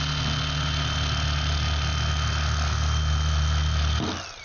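Bubba electric fillet knife running with a steady motor hum and a high whine as it trims the red meat off a striped bass fillet. It switches off about four seconds in, and the whine falls away as the blades spin down.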